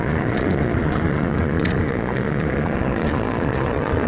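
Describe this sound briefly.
Steady background noise with faint small clicks and rattles now and then, no speech.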